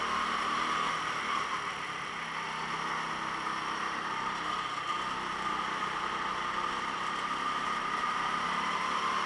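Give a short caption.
Go-kart engine running at racing speed, its pitch slowly rising and falling with the throttle, with a few brief dips in level as it lifts off.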